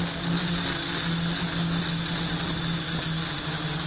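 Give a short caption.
An SK450 Deadcat quadcopter's Sunnysky 980kv brushless motors and propellers buzz steadily in flight, heard close up from a camera mounted on the craft.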